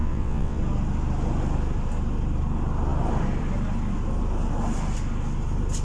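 City bus's diesel engine running at a steady speed, heard from inside the passenger cabin as an even low rumble. A couple of faint clicks come near the end.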